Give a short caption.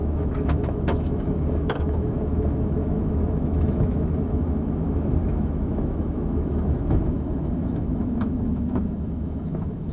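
Steady low engine and vehicle rumble inside the back seat of a police car.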